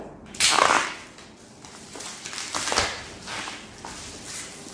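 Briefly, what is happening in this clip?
A blade slitting the packing tape and plastic wrap of a bubble-wrapped parcel, with the wrap crackling as it is handled. There are several sharp scraping rips.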